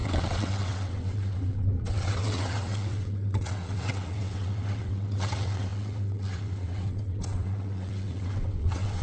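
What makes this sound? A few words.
hoe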